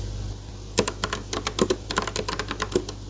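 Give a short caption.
Typing on a Logitech mechanical keyboard with round typewriter-style keycaps.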